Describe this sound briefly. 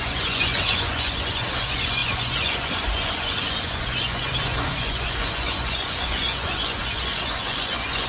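A flock of rainbow lorikeets keeps up a steady shrill chatter of screeches.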